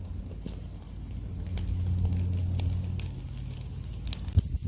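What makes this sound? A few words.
charcoal fire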